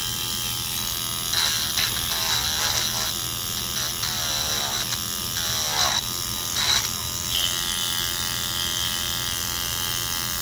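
Handheld electric nail drill with a sanding band bit running steadily, its whine wavering in pitch between about one and seven seconds in as it grinds the sharp edges off a cured resin earring.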